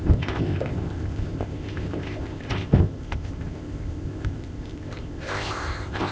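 A boat at sea: a steady low engine hum with water splashing and wind noise over it. A sharp knock comes a little after two and a half seconds in, and a rush of splashing hiss about five and a half seconds in.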